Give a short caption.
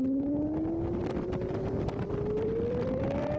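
Honda Civic Si engine pulling through a run of curves, its revs rising and falling with the throttle over steady road and wind noise.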